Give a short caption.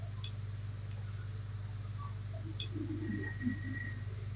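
Computer mouse clicking: scattered, irregular single and paired clicks, over a faint steady low hum.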